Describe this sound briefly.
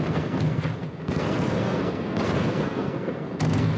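Funke Weißblinker-Dahlien Z2 25-shot firework battery firing.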